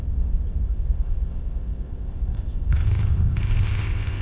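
Bus engine and road noise rumbling steadily from inside the cab. A click about two and a half seconds in is followed by a loud hiss that lasts to the end.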